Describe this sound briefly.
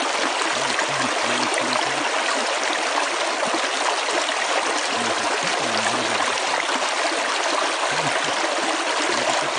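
Shallow mountain river babbling and splashing over rocks close by: a steady, even rush of water.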